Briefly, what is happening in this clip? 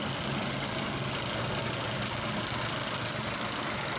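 Case 644 garden tractor and its snow blower running steadily at a constant pitch while the blower throws snow.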